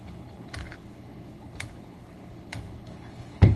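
Light plastic clicks and knocks from handling a 1/16 scale RC monster truck's chassis and suspension, about one a second, then a louder thump near the end as the truck is set down on the table.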